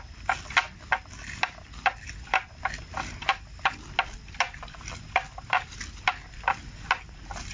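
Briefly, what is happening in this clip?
Water buffalo grazing close by.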